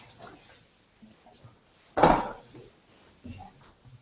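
A person's short, loud vocal outburst about two seconds in, with a few quieter voice sounds around it.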